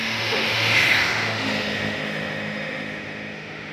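An engine running steadily at low speed, with a rushing noise that swells and fades about a second in.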